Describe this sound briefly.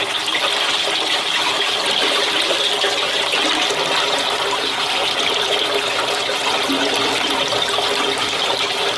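Water running steadily into a large cooking pot, filling it for boiling bánh chưng.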